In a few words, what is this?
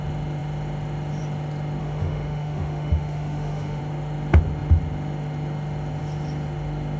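tyre flip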